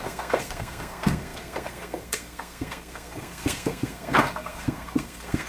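Dry-erase marker writing on a whiteboard: a run of short scratches and taps from the tip on the board, with light handling noises.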